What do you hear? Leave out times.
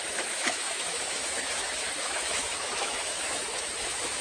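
Shallow rain-fed stream running over a sandy gully bed, a steady babble of flowing water.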